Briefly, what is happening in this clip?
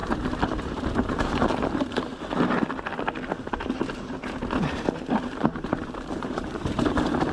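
Full-suspension mountain bike (a 2017 Giant Trance 2) being ridden over a rocky trail: tyres rolling and the bike rattling, with frequent knocks and clicks, heard from a chest-mounted camera.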